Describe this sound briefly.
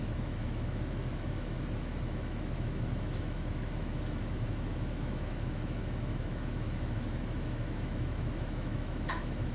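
2009 New Flyer D40LFR transit bus heard from on board, its Cummins ISL diesel engine running with a steady low drone.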